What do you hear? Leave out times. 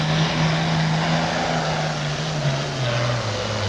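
Heavy super stock diesel pulling tractor running at full power under load, belching black smoke.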